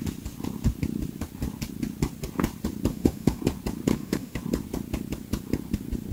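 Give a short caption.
Domestic cat purring, a faint steady rumble close to the microphone.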